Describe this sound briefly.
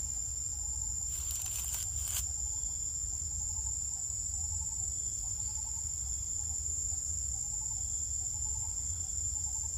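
Insects droning: a steady, unbroken high-pitched buzz, with a low rumble underneath.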